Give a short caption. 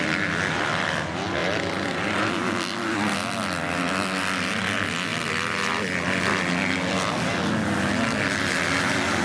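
Several MX2-class motocross bikes racing on a dirt track, their engines revving up and down as they overlap and pass.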